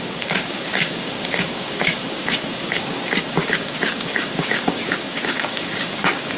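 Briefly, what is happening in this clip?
Domestic cat chewing a baby rabbit carcass.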